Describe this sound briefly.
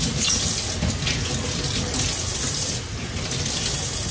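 Water running steadily from a tap into a sink, with scattered light clicks and knocks.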